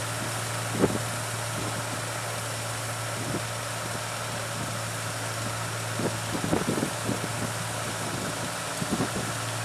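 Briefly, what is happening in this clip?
A 1545 rice combine harvester running steadily while cutting paddy: an even engine drone over the hiss of the threshing machinery. Short gusts of wind thump on the microphone now and then.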